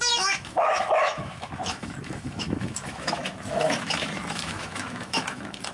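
A puppy barking twice, about a second in, at a noise ball, just after the ball's warbling toy sound trails off. Quieter sounds from the dog and a few light clicks follow.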